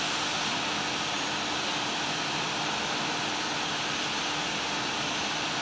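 Steady machine-shop machinery noise: a constant loud hiss with a low hum underneath, unchanging throughout.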